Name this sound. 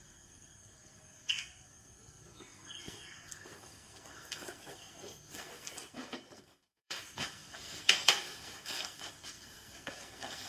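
handling noise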